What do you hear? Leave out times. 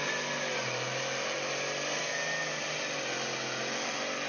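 Pulling tractor's engine running hard and steady under load as it drags a weight-transfer sled, its pitch wavering only slightly, with thick smoke pouring from the exhaust.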